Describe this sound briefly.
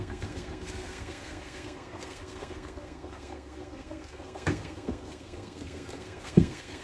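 Kitchen handling noise during cooking: a few light knocks and clicks.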